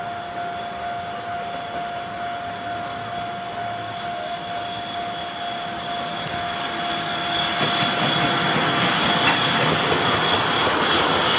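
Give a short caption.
C58 steam locomotive running through a rail yard over a steadily sounding level-crossing alarm.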